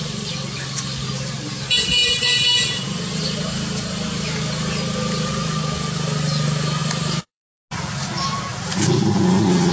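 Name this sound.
vehicle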